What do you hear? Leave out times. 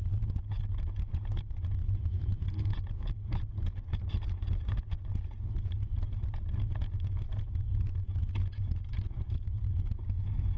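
Wind rushing over an action camera's microphone during a fast mountain-bike descent on a dirt trail: a loud, steady low rumble with many small clatters and knocks from the bike over rough ground.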